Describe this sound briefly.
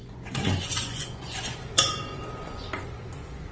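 Metal spoon scraping and stirring dry flour in a glass bowl.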